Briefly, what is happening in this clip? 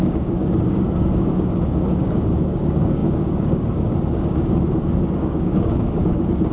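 GAZ M20 Pobeda rear axle humming under steady road and engine noise while driving. It is a cyclic noise that follows road speed and is there even when coasting, which the owner likens to a steam locomotive.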